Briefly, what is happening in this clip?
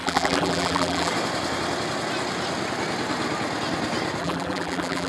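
Paddy threshing machine running, driven by its single-cylinder diesel engine.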